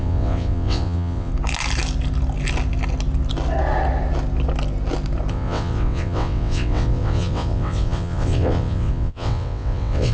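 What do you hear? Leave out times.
Close eating sounds of dahi puri: crisp puri shells crunching as they are bitten, and chewing.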